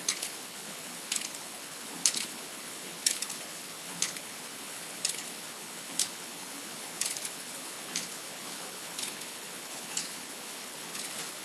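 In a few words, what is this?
clock escapement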